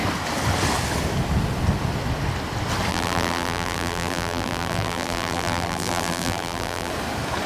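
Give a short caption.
Gusty wind buffeting the microphone.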